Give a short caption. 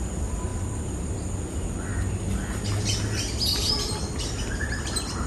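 A flock of lesser whistling ducks calling.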